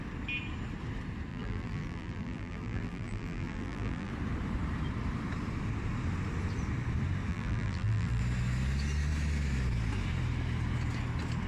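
Road traffic at a busy intersection: a steady wash of tyre and engine noise. About halfway through, one vehicle's low engine hum grows louder and passes close, its pitch rising and then falling.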